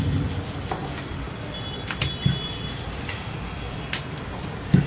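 Hands working oiled balls of parotta dough on a kitchen counter: soft handling noise with a few light clicks and knocks, the loudest a thump near the end.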